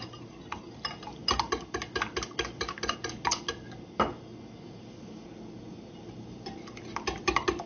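Metal wire whisk beating eggs in a glass bowl: quick, rapid clicks of the wires against the glass, stopping for about two seconds midway and then starting again.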